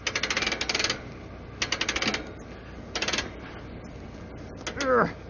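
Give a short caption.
Hand winch on an old truck-mounted crane being cranked, its ratchet clicking rapidly in about seven short bursts, one for each stroke of the handle, with pauses between.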